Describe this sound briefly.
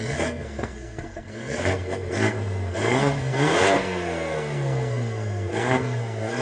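BMW X3 engine revved repeatedly through an exhaust modified with a valve and the resonator removed. It gives short blips that rise and fall in pitch, with sharp cracks at the peaks.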